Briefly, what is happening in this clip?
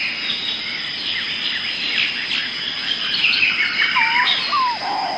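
A chorus of several small songbirds chirping and trilling over a steady high whine.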